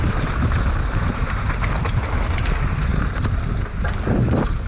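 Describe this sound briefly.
Wind buffeting the action camera's microphone on a fast mountain bike descent, mixed with the Specialized Enduro's knobby tyres rolling over dry, loose dirt and the bike's rattles and knocks over bumps.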